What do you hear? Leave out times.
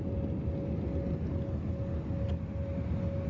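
Steady rumble of an airliner cabin in flight, with one steady hum tone held throughout.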